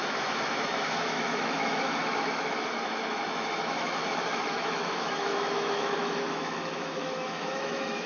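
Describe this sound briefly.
Diesel engine of a working JCB excavator running steadily.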